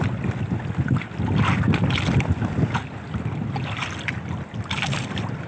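Wind buffeting the microphone over water lapping and slapping against the side of a small fishing boat, with a few louder splashes.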